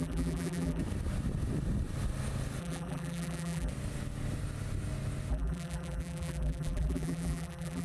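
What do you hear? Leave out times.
John Deere Z235 zero-turn mower's 20-horsepower engine running steadily while mowing grass.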